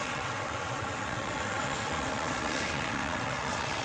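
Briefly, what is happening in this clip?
Airbus A320-family airliner's twin jet engines at high power as it rolls down the runway for takeoff: a steady jet noise with a whining tone through it.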